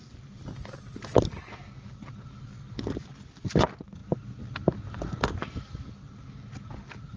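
A vehicle engine idling steadily, with footsteps crunching and scuffing on loose rocky dirt and several sharp knocks over it.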